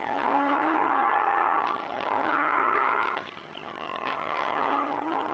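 Cattle lowing: three long, drawn-out moos one after another, each rising and bending slightly in pitch.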